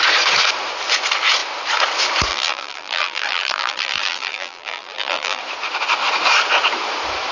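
Close-up crinkling and scraping of a cardboard tube being squeezed, folded and torn by hand, in irregular crackly bursts, with one sharp knock about two seconds in.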